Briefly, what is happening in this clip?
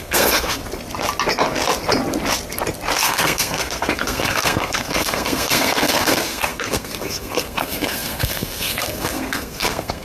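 Close-miked chewing and crunching of spicy kimchi, with many sharp wet mouth clicks and smacks.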